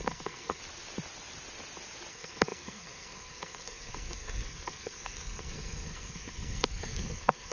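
Outdoor ambience on a wet rock path: scattered, irregular light taps and ticks over a steady hiss, with a low rumble building from about halfway in.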